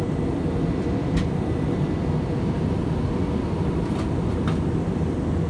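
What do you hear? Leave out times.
Steady, deep drone of a jet airliner in flight, engines and rushing air heard from inside the passenger cabin.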